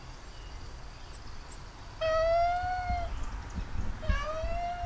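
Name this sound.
cat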